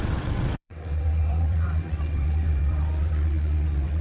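Open-air ambience: a steady low rumble with faint chatter of people in the background, cut off by a brief dropout just under a second in.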